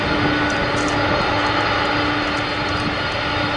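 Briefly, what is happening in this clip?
Boeing 767-300 jet engines running at low taxi thrust: a steady rushing whine with a few held tones.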